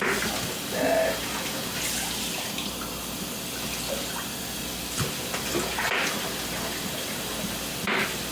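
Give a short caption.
A kitchen tap running into the sink, with a few sharp knocks of things being handled at the sink.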